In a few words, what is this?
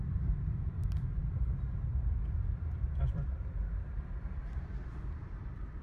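car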